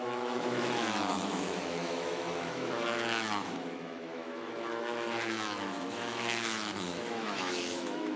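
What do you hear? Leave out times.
Moto3 race bikes' single-cylinder four-stroke engines running at high revs in close company. Their pitch climbs through the gears and drops repeatedly.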